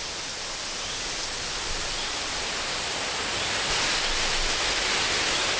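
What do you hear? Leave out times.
Steady rushing outdoor hiss.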